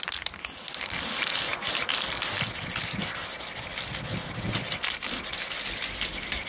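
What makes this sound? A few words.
spray paint can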